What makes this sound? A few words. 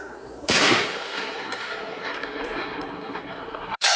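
rifle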